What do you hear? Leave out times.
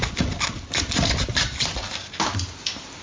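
Utility knife cutting through adhesive-backed foam rubber sealing tape on a wooden bench.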